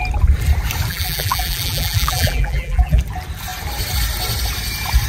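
Water trickling and lapping at a rocky shore, with faint clicks from a spinning reel being wound in on a small hooked fish.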